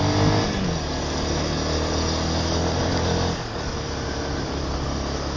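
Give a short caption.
Honda CB Twister 250F's single-cylinder engine running under way.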